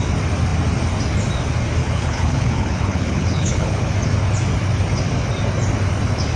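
Outdoor park ambience: a steady low rumble with short, high chirps repeating about once a second.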